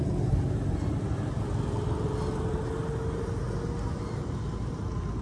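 A motor vehicle's engine running over a steady low rumble, its faint hum slowly rising in pitch.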